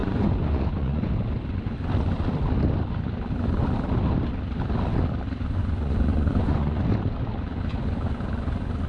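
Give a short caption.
Adventure motorcycle running while riding off-road, engine noise mixed with wind buffeting the microphone.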